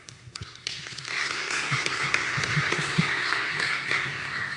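Audience applauding at the end of a conference talk. The clapping starts scattered, swells to full strength within about a second and a half, holds, and dies away near the end.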